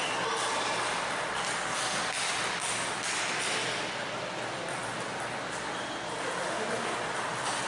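Table tennis balls clicking off tables and bats in scattered, irregular pings, over the steady hubbub of a large hall.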